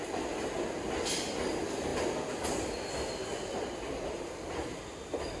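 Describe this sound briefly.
New York City Subway train of R62-family cars running on the rails with a steady loud rumble.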